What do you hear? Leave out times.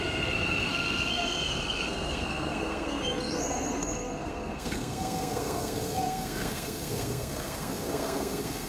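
Keikyu 1000 series electric train's IGBT-VVVF inverter and traction motors whining under braking. Several tones fall steadily in pitch as the train slows.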